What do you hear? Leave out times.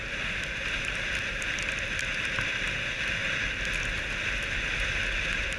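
Dog sled gliding over packed snow: a steady hiss from the runners, with scattered light clicks and ticks.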